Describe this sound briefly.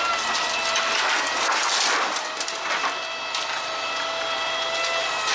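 Wooden pallets cracking and splintering as a truck crane's hydraulic scrap grapple grips and crushes them. Under it runs a steady whine from the truck's engine and hydraulic pump, which sags briefly in pitch several times as the grapple takes the load.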